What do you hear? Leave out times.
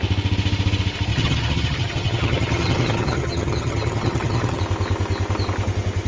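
Honda Wave 100's small single-cylinder four-stroke engine idling just after starting.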